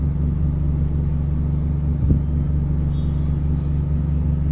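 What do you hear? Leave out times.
A steady low mechanical hum, even in level.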